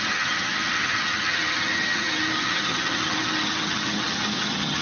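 Modified pulling tractor's engine running flat out at a steady high pitch while it hauls the weight sled down the track.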